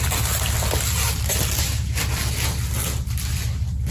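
Soft rustling and crinkling of diamond painting canvases and their plastic cover film as the stack is handled and a sheet is moved aside, over a low steady hum.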